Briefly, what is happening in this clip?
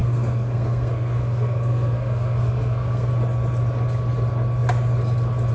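A steady low hum.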